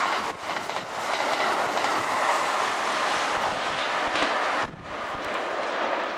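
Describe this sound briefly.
Kintetsu limited express electric train passing at speed.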